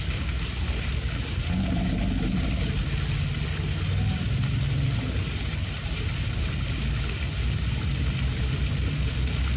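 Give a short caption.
American alligators bellowing in mating season.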